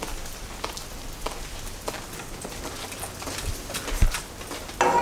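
Footsteps through overgrown brush and debris: irregular light crackles and taps, with a louder knock about four seconds in and a short buzzy sound near the end.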